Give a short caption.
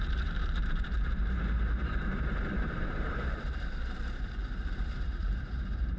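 Automatic car wash dryer blowers blasting air over the car.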